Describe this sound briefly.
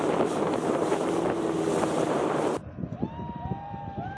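Speedboat running fast on its 30 hp outboard motor: a steady engine hum under the rush of water and wind on the microphone.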